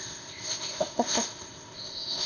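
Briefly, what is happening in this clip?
Domestic hens clucking a few times as they feed on Swiss chard.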